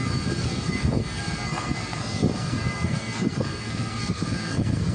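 A steady machinery drone with a few faint whining tones above a low rumble, and several light knocks.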